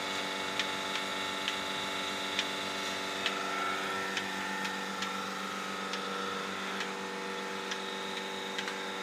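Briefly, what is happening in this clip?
Bucket milking machine running on a cow.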